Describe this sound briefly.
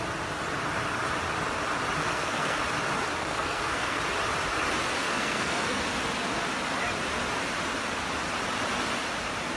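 Heavy rain pouring down steadily as a dense, loud hiss.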